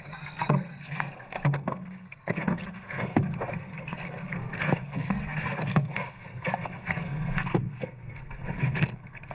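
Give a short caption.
Water splashing and rushing close against a board-mounted camera as a stand-up paddleboard is driven hard through choppy water, with irregular splashes from the paddle strokes and the board's nose slapping the water.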